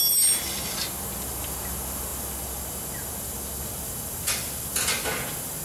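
Sheet-steel side panel of a hydraulic shear clanging and ringing with several bright metallic tones as it is pulled off the machine frame, dying away within a second. Two brief scrapes of metal on metal follow near the end.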